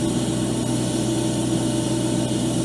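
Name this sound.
air compressor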